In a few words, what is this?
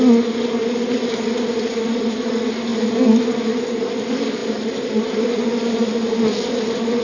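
honeybees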